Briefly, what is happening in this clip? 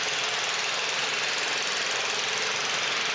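Garden tractor engine running flat out under heavy load as it drags a weighted stoneboat pulling sled, a loud, steady, rattling drone.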